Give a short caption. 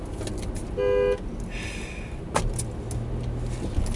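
Car horn sounding from a car that is braking in traffic.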